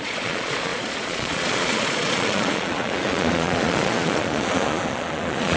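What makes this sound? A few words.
sea waves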